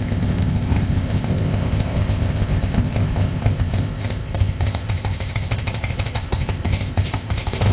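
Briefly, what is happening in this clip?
Harley-Davidson FXR V-twin engine running at a steady idle just after a cold start, with the choke pulled out.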